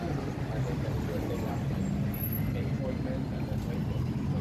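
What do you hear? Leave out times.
City street ambience: road traffic running alongside, with the untranscribed chatter of passers-by, at a fairly even level throughout.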